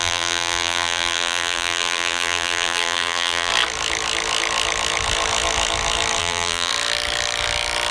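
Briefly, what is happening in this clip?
Two cordless impact drivers hammering together as they sink 10-inch structural screws into cedar beams.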